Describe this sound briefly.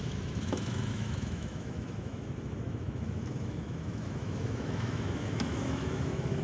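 Street traffic going by, mostly motorcycle engines running.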